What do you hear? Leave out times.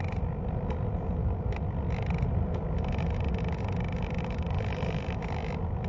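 Wind rushing over the onboard camera's microphone on a Hobbyking Cloud Surfer RC plane in flight. Under it is a faint, steady whine from its electric motor, which is throttled back.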